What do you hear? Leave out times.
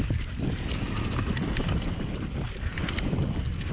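Wind buffeting the camera microphone and mountain-bike tyres rolling over a dirt singletrack, a steady rumbling noise.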